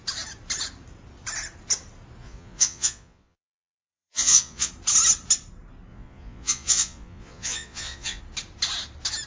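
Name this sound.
hamster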